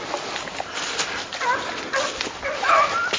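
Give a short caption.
A pack of dogs barking together in the woods, many voices overlapping.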